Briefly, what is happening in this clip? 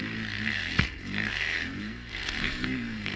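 A dirt bike fitted with a Timbersled snow-bike kit, its engine revving up and down as it ploughs through deep powder. Branches and snow scrape and knock against the bike over and over.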